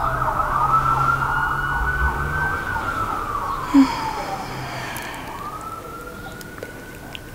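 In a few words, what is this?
siren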